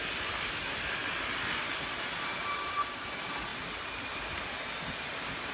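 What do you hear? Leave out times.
Sawmill saw machines running and cutting timber into planks: a loud, steady high-pitched whine with shifting tones over a continuous hiss.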